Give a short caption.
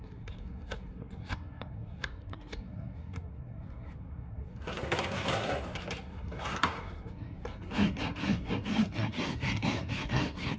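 A farrier's flat hoof rasp filing across the underside of a horse's hoof in quick back-and-forth strokes, levelling the trimmed hoof.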